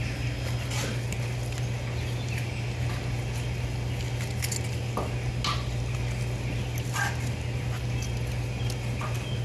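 Steady low hum with a few faint clicks and scrapes of a knife working the skin off a raw whole chicken on a cutting board.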